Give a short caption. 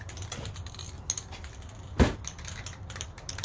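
Cardboard box lids and an aerosol spray-paint can being handled: a run of light clicks and taps.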